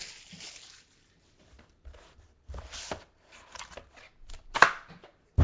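Trading cards and card packs handled on a desktop: light rustling with scattered taps and clicks, a sharper click near the end and a low thump just after.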